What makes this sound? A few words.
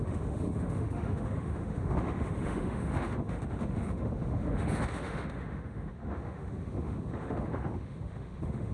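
wind noise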